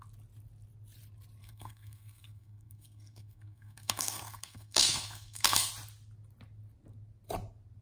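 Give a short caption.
Hands squishing, pressing and stretching homemade slime in a plastic box: sticky crackles and small pops.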